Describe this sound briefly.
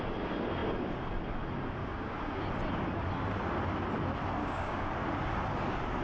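Jet engines of a Boeing 737 airliner at takeoff power as it climbs out after lift-off: a loud, steady roar with a faint high whine at times.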